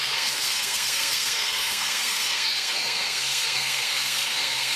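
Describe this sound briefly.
Oxy-fuel cutting torch hissing steadily as it cuts through a rotted steel suspension bracket.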